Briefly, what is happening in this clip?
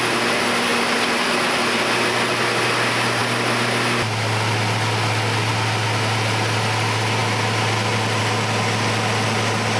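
Light aircraft's propeller engine running at a steady cruise, a loud drone heard inside the cabin.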